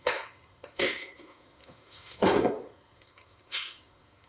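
Hard plastic reverse osmosis filter housings and cartridges being handled and set down: a few separate clunks and clicks, the sharpest about a second in and a fuller, hollow knock about two and a half seconds in.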